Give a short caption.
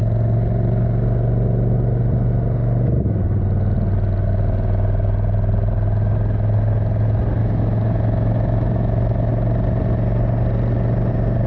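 Suzuki Intruder 1400's V-twin engine running steadily while the motorcycle is ridden on the road.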